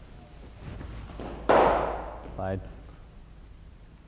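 Cricket bat striking a ball in an indoor practice net: one sharp crack a little under two seconds in, trailing off in the hall's echo. A short vocal sound follows soon after.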